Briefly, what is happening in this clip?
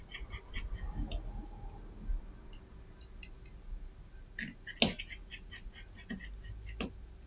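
Small hand tools and phone parts clicking and tapping against a Samsung Galaxy S10's frame during reassembly.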